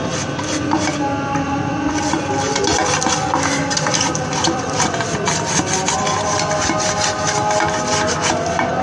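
Ghee being rubbed around a square vessel to grease it: steady soft rubbing with scattered light clicks.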